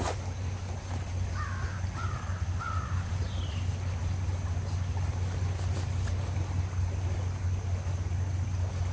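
A bird giving three short calls about one and a half seconds in, over a steady low background hum.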